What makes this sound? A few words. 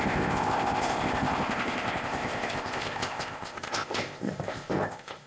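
motorcycle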